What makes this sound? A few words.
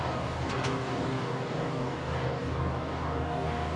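track loader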